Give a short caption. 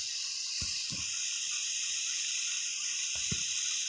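Steady background hiss, with a few faint, short low knocks scattered through it.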